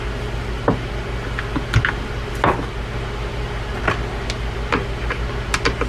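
Scattered light clicks and knocks of small metal fishing-reel parts being handled and set down on a wooden bench, the loudest about two and a half seconds in, over a steady low hum.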